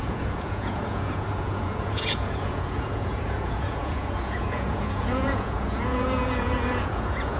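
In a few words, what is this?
birds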